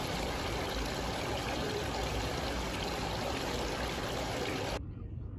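Steady rush of running water that cuts off abruptly about four and a half seconds in. Quieter outdoor ambience follows, with one short bird chirp.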